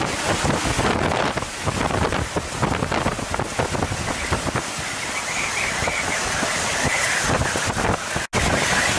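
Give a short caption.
Hurricane-force wind and driving rain, gusting against the microphone as a loud, steady rush.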